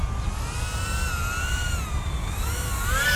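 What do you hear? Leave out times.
BetaFPV Meteor75 brushless whoop's motors and props whining, the pitch rising and falling with throttle as it flies, dipping sharply and climbing back a couple of times. There is a steady low rumble underneath.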